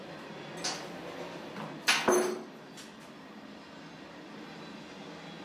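A light clink, then a sharp metallic clank with a brief ring a little later, the loudest sound, followed by a faint tick, over a steady background hiss.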